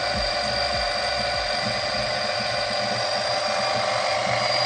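Small electric oil extractor pump running steadily with a motor whine, sucking automatic transmission fluid out of the 4L60E through the dipstick tube to drain it.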